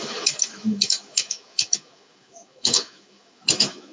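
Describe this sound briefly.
A series of sharp computer clicks, about a dozen, many in quick pairs, made while controlling a video player on a computer.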